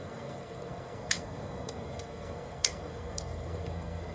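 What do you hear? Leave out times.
Pliers clicking on the cotter pin of a scooter's hydraulic brake caliper as it is worked out.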